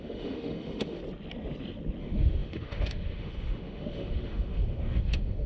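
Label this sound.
wind and water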